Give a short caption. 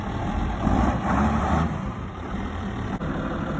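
New Holland TM120 tractor's diesel engine running at idle.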